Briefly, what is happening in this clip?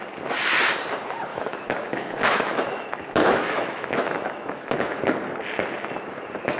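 Fireworks display: a steady, rapid run of bangs and crackling.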